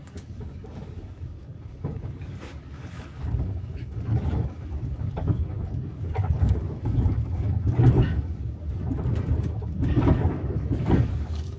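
Tram running along street track, heard from inside the car: a low rumble of motors and wheels that grows louder as it gets under way, with a series of short knocks from the wheels on the rails.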